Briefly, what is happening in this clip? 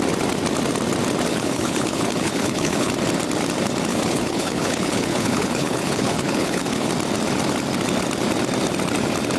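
Old chainsaw engine running loud and steady at an even speed, without revving up or down.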